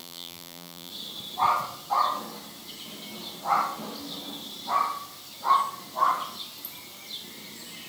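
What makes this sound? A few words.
cat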